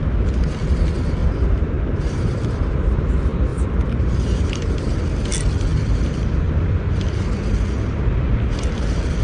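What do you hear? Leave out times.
Wind buffeting the microphone: a steady low rumble, with a few faint clicks now and then.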